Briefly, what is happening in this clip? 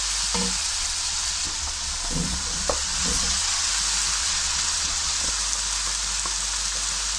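Chopped onions and spices sizzling steadily in oil in a wok, with a spatula now and then clicking and scraping against the pan as the mixture is stirred.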